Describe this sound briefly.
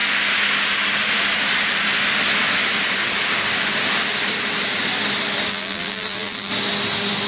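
PSA oxygen generator plant running.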